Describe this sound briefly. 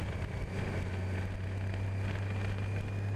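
Honda Gold Wing motorcycle engine running steadily at cruising speed, heard from the rider's seat. Its note shifts slightly a few times as the speed changes.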